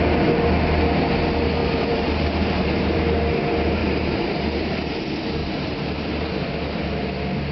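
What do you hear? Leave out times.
Arriva Trains Wales Class 175 diesel multiple unit moving through the platform under power.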